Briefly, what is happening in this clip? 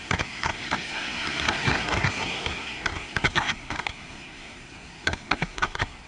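Muffled riding noise of a bicycle heard through an action camera's waterproof housing, with many sharp, irregular clicks and knocks as it rolls over the paving.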